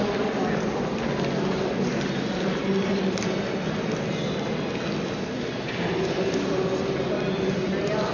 Berlin, Französischer Dom, Deutschland - Raumklang
Vor einem Konzert